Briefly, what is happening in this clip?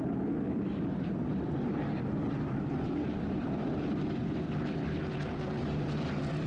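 Supermarine Spitfire's V12 piston engine and propeller running loudly as it flies a display pass.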